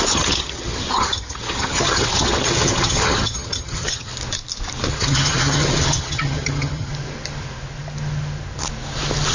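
Labrador–collie mix puppy making dog noises as it tussles with a plush bee toy, with rustling of fabric and a few sharp clicks.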